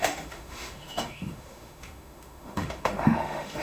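A few separate metal clinks and knocks as a long breaker bar and socket are handled and set on a rusted bolt of a car's front suspension crossmember.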